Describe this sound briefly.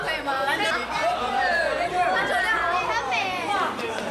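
Women talking and chattering over one another.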